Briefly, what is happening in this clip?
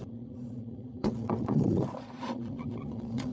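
Drill press boring an 18 mm Forstner bit into clamped wooden table-leg blanks.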